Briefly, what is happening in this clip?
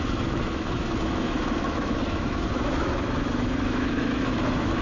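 Dirt bike engine running while riding a rough dirt track, its pitch rising and falling with the throttle.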